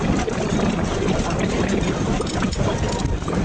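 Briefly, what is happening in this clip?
A steady low background din, with rustling and light clinks throughout as cutlery is unwrapped from a paper napkin and set down on a plate.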